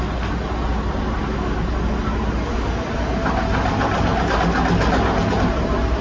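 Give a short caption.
Heavy construction machinery engine running steadily, a low rumble.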